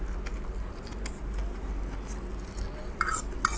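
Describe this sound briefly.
Close-up sound of someone eating fried instant noodles: chewing, with many short wet mouth clicks and occasional taps of a metal fork on a plate.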